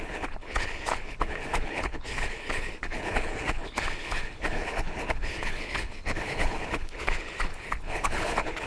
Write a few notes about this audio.
Rhianwen is carrying the recorder in one hand and in the other a length of plastic tube with one Beyer lavalier on the end just above her feet. The other lavalier is taped under the peak of her cap. She ran over 7k to produce this recording. Recorded on a Sound devices Mix Pre 3.